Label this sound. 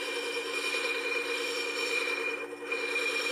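disc grinder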